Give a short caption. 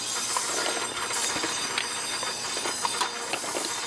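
Wood rubbing and scraping with scattered sharp knocks as a wooden homi handle is worked at a small bench machine.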